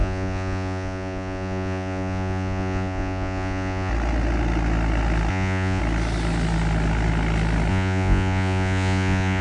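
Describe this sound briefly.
TG 75 crawler bulldozer's diesel engine running steadily as the blade pushes a load of dirt, growing gradually louder as the machine comes closer.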